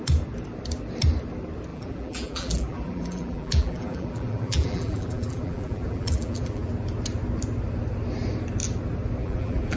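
Irregular sharp metallic clicks and taps of a brass pin-tumbler lock cylinder and a small metal tool being handled as the lock is taken apart. A low steady hum sets in about two and a half seconds in and grows louder toward the end.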